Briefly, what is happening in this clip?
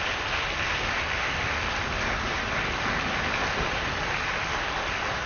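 Audience applauding.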